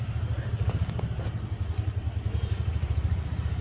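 A small motor vehicle's engine running, a low, steady, fast-pulsing rumble, with a few light clicks about a second in.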